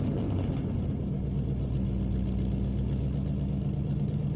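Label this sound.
car engine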